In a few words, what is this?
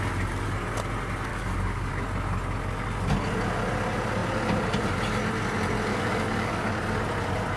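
diesel engine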